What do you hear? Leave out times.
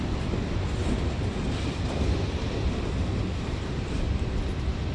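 Freight train cars rolling past close by: a steady rumble of steel wheels on the rails.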